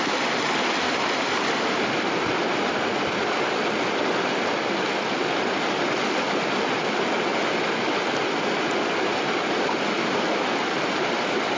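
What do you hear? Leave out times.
Shallow stream running over small cascades and riffles: a steady rush of water.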